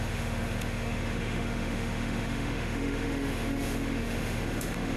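Engine of a self-propelled articulating boom lift running steadily with a constant low hum, with a faint click about a second in and another near the end.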